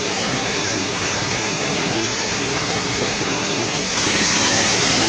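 Steady rush of a rocky mountain stream flowing through a narrow canyon, growing a little louder and brighter about four seconds in.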